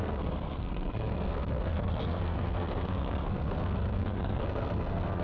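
Car engine running with tyre and road noise, heard from inside the cabin while driving steadily along a street; an even, low hum with a rushing noise over it.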